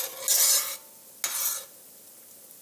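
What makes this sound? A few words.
spoon stirring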